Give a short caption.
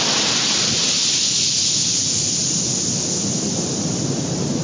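Loud, steady static-like hiss that starts abruptly.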